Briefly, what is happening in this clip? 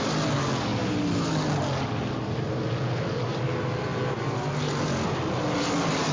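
A pack of winged pavement sprint cars racing, their V8 engines at high revs. Several engines overlap, their pitch falling and rising again and again as the cars lift for the turns and accelerate out of them.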